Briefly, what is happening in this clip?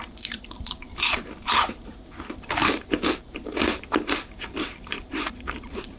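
Close-miked biting and chewing of crunchy chocolate snacks, a chocolate bar among them: many sharp, crisp crunches in quick clusters with softer chewing between.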